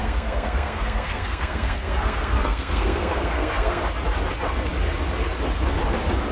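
Truck-wash equipment running with water and foam rushing: a steady low rumble under an even rushing hiss.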